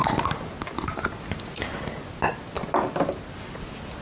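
Long fingernails tapping on a plastic hair-product bottle: irregular sharp taps, the loudest just after the start, then sparser and fainter.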